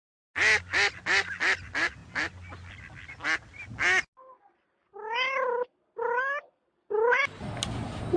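A run of about eight short animal calls in quick succession, then kittens meowing three times, then a lion giving a loud roar that falls in pitch near the end.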